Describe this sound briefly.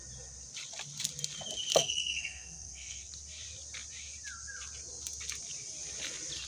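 Water sloshing, splashing and dripping as a wet cast net full of fish is hauled out of a pond, in short irregular splashes.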